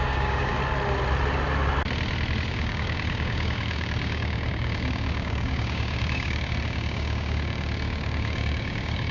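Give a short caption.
Diesel tractor engines working steadily under load while pulling mounted ploughs through the soil.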